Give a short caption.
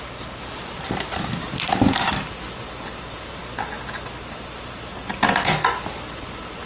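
Scissors snipping through the ceramic fiber paper on a 3D-printer heated bed, cutting off its corners, with handling of the bed in between. The snips and clicks come in a few short clusters.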